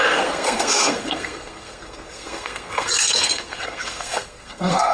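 Cutlery and dishes clinking at a laid dinner table: a few separate taps and clinks, with a brighter cluster of clinks about three seconds in.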